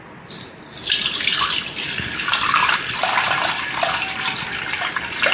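Sugar water poured in a stream through a plastic mesh strainer into a steel pot, splashing and bubbling as it fills. The pouring starts about half a second in.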